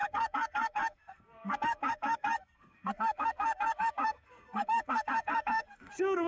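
Goose calling blown on a hand-held goose call: four quick runs of short, clucking notes, then one long call falling in pitch near the end.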